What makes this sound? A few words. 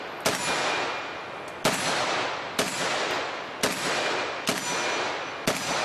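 rifle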